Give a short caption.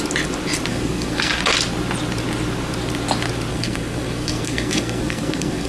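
Persian kitten being hand-fed with chopsticks from a plastic bowl: scattered short clicks and crunches of chopsticks and chewing, coming in small clusters over a steady low hum.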